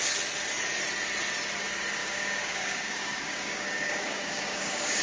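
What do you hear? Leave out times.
Plastic injection moulding machine running.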